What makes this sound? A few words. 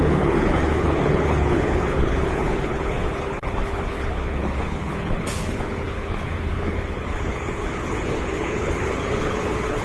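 heavy vehicle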